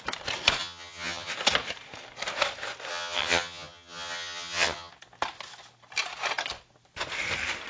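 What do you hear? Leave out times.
Cardboard box being opened and clear plastic clamshell packages of model tank cars pulled out and handled: rustling, crinkling plastic and irregular clicks and taps.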